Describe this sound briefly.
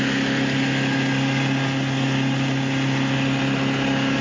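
The motor of a home-built water scooter running under way at part throttle, a steady drone that holds its pitch.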